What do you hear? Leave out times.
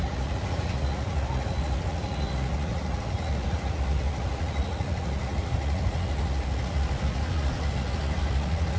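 Motorcycle engine running at low speed, a steady low rumble, with surrounding street traffic.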